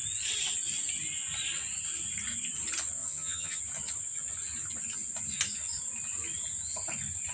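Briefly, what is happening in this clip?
A steady, high-pitched insect drone, like crickets, runs throughout, with scattered short chirps and clicks over it.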